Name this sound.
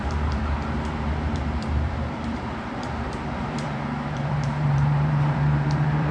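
phone keyboard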